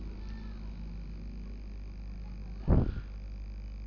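Steady electrical hum and hiss from a desktop microphone, with one short, loud sound about three seconds in.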